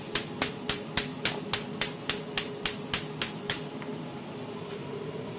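Gas stove spark igniter clicking rapidly and evenly, about four sharp clicks a second for nearly four seconds, then stopping.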